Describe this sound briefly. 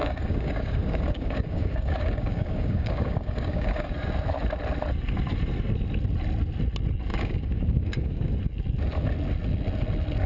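A Specialized Demo 8 downhill mountain bike ridden down a dirt trail: tyres rolling over dirt and stones, with many short knocks and rattles from the bike over bumps. Wind buffets the microphone, giving a heavy low rumble.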